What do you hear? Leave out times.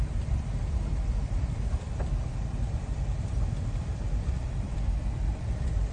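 Car being driven: a steady low rumble of engine and road noise heard from inside the cabin.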